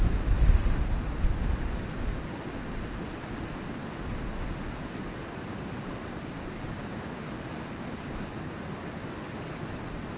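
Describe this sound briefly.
Steady rush of the Brooks River flowing.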